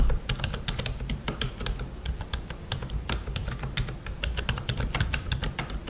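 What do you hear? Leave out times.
Touch-typing on a Logitech MK235 wireless keyboard's low-profile membrane keys: a quick, uneven run of key clicks.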